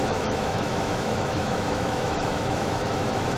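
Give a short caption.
Steady mechanical room hum with an even hiss, unchanging throughout, with no distinct knocks or other events standing out.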